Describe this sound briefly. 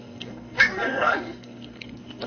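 Young Great Pyrenees puppy yelping and crying: four short, high, wavering cries at irregular intervals.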